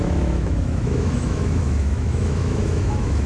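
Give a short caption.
Polaris Sportsman 1000 ATV's twin-cylinder engine running under way on a dirt trail, heard from the rider's seat. The engine note rises and falls with the throttle.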